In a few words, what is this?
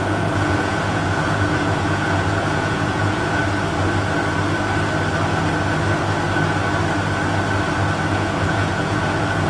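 washing machine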